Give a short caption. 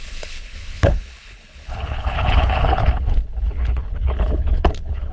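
Underwater sound picked up through an action camera's housing as a diver swims.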